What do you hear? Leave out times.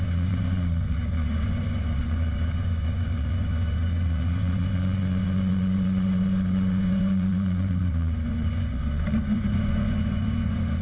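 X15 super pocket bike's small engine running hard, heard close from a camera mounted on the bike.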